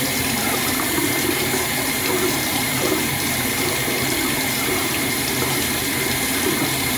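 Water tap running steadily into a bathroom sink.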